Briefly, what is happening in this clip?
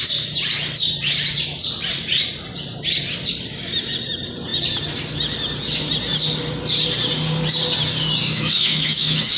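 Many birds chirping at once, a dense chorus of short, quick calls, with a faint steady low hum underneath.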